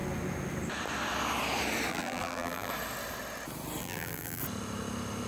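Motor traffic on a highway: a vehicle passes by, its noise falling in pitch as it goes, and a steady engine hum begins in the last second.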